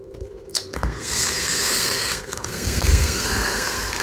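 Oracle cards being gathered up from a spread on a cloth: a sharp tap about three-quarters of a second in, then about three seconds of papery sliding and rustling as the cards are swept together and stacked.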